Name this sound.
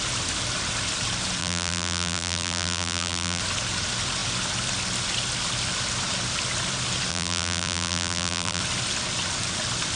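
stream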